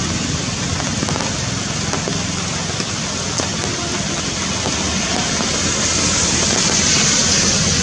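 Steady forest background noise: a high-pitched hiss that swells about six seconds in, over a low hum, with scattered sharp clicks and crackles.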